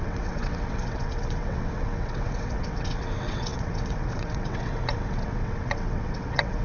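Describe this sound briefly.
Heavy rain falling: a steady, even hiss with scattered sharp ticks of drops striking close by.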